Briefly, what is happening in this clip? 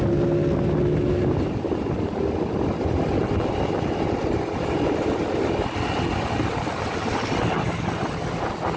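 Motorcycle riding in traffic.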